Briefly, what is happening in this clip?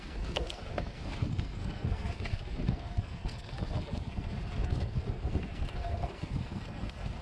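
Mountain bike riding fast down a dirt forest trail: wind buffets the microphone over the rumble of the tyres on the ground, with scattered rattles and clicks as the bike goes over bumps.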